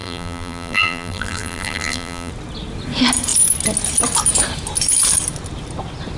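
A drinking glass clinks once about half a second in, followed a couple of seconds later by faint liquid sounds of a drink being poured and sipped from the glass.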